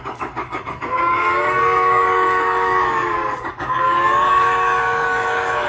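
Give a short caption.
Onboard sound system of a G-scale narrow-gauge model steam locomotive: steady rhythmic chuffing.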